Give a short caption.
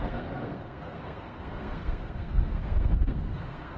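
Boeing 777 freighter's twin GE90 turbofan engines at takeoff thrust as the jet rotates and lifts off: a dense rushing noise with a faint whine that dips slightly in pitch, slowly growing fainter.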